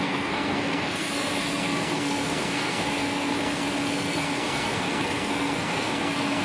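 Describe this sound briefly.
Pellet mills running in a factory: loud, steady machine noise with a constant hum underneath.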